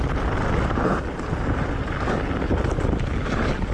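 Wind buffeting the microphone over the rumble and rattle of an e-mountain bike's tyres rolling over a loose, stony dirt trail.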